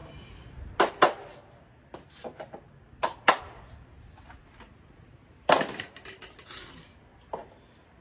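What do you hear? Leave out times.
A mallet knocking plastic shelving parts together during assembly.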